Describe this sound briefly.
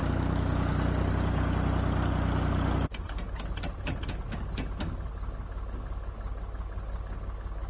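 John Deere 820 tractor engine running steadily under the camera while it tows a New Idea 551 square baler.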